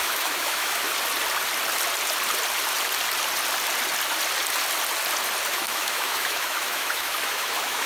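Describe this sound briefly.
Fast-flowing river water rushing and breaking in white, foaming waves close by: a steady rushing noise.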